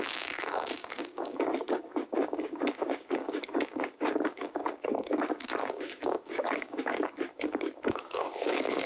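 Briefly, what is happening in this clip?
Close-miked biting and chewing of toasted marshmallows on sticks, their caramelized sugar crust crackling as it breaks: a dense, continuous run of small crunches and crackles.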